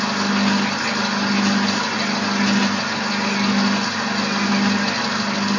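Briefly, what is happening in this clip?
Boxford lathe running under power.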